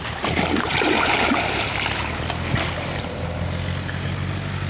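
Water splashing and sloshing as a landing net holding a caught fish is lifted out of the pond, busiest in the first couple of seconds, then settling to a low steady hum.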